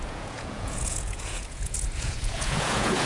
The interaction of the water with the pebbles has been captured in this recording.
16 August 2017, ~23:00